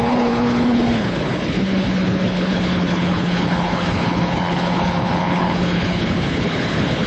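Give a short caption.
Motorcycle engine running under way.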